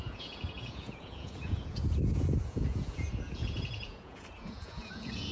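Small birds chirping in short trilled bursts, with a brief low rumble about two seconds in that is the loudest sound.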